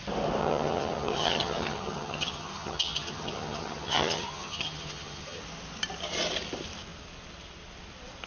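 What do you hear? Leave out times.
Meat frying and sizzling in a pan while a spatula stirs and scrapes it in irregular strokes.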